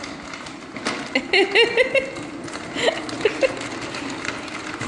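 A baby's short squeals and babbles over the steady rolling of a plastic toy push car's wheels across a hard floor, with a few light clicks and rattles.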